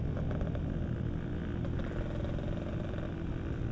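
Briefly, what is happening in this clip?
Yamaha WR155R's single-cylinder four-stroke engine running while the bike is ridden, its pitch rising and falling several times with the throttle and gear changes.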